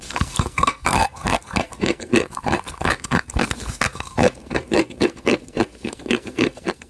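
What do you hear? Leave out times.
Close-miked crunching and chewing of chunks of white chalk: a fast, unbroken run of crisp crunches and crumbling clicks as pieces are bitten off and ground between the teeth.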